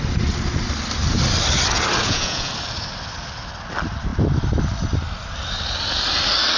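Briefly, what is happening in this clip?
Electric RC monster truck with a brushless motor (HPI Savage Flux HP) driving off on gravel and dirt.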